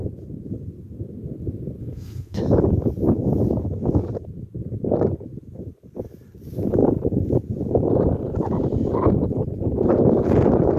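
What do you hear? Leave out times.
Wind buffeting the microphone in uneven gusts.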